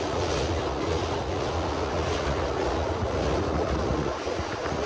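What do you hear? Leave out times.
Passenger train running over a steel girder bridge: a steady, loud rumble of wheels on rails and steelwork, heard from an open coach doorway with wind on the microphone.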